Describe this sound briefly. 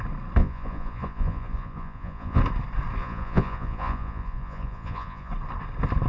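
Earthquake shaking picked up by a trail camera's microphone: a loud, continuous low rumble with dense rattling and knocking.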